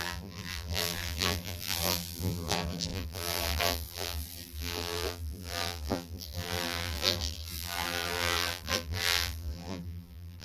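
A hand sweeping small pieces of khinkal dough across a floured wooden board and into a pot of boiling chicken broth, with irregular scraping strokes.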